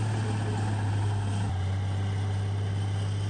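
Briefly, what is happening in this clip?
Heavy construction machine's diesel engine running steadily with a deep drone.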